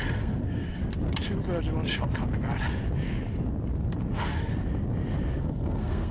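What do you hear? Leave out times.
Wind buffeting the microphone, with twigs snapping and branches scraping as someone pushes through dense scrub on foot.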